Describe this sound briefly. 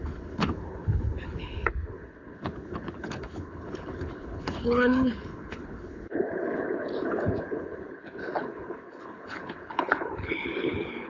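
Scattered light clicks and scrapes of plastic solar panel cable connectors and a screwdriver being handled, over a low rumble of wind on the microphone.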